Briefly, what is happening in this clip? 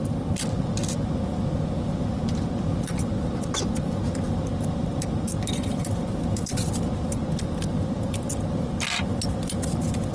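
Aluminium plates and small metal brackets clinking and tapping as they are handled and set down on a workbench: scattered sharp clicks.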